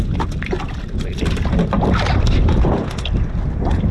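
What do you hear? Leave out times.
Wind rumbling on the microphone, with clothing rustle and many scattered knocks and clatters as caught mackerel on a sabiki rig are swung in and unhooked.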